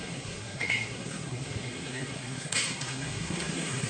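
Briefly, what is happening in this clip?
Metal skewers and tongs clinking against the grates and edge of a charcoal grill: several sharp clinks, each with a short ring, over a steady low rumble of a busy street.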